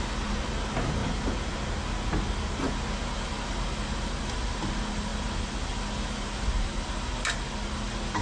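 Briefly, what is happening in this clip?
Steady mechanical hum in the background.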